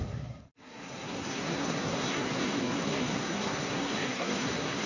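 An insect, cricket-like, chirping steadily in short high chirps about three a second over a soft outdoor hiss, fading up after a brief drop to silence just under a second in.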